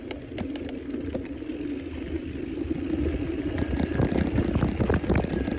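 Mountain bike rolling fast down a dry dirt singletrack: steady tyre and frame noise, with the bike rattling and knocking over bumps from about halfway through, and a brief high tone near the end.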